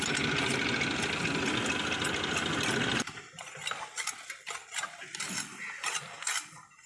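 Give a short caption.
Small hand-cranked chaff cutter being turned.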